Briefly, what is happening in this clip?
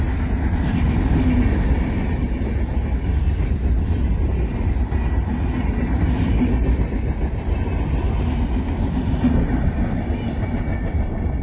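Indian Railways LHB passenger coaches passing at speed: a steady, loud rumble and clatter of wheels on the rails.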